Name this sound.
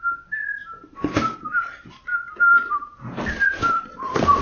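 whistling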